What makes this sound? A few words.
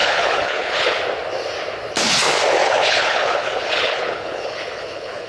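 rifle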